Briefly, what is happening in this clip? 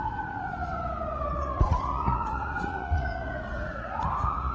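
An emergency vehicle's siren wailing.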